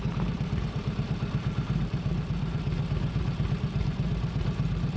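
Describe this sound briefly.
1946 Indian Chief's flathead V-twin, warmed up, running steadily at low revs.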